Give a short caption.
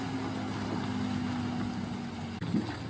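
Heavy multi-axle diesel goods trucks labouring through deep mud, their engines revving up and down under load as they crawl forward.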